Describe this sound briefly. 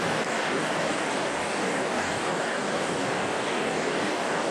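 A mountain stream runs over rocks in a small riffle into a pool, making a steady rushing of water.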